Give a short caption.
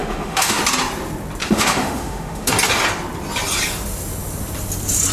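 Glass baking dish knocking and scraping on a wire oven rack as it is slid into the oven.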